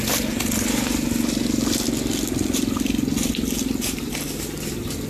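Footsteps through grass and dry leaves, with scattered light crackles, over a steady low hum.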